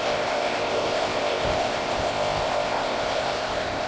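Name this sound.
stone saw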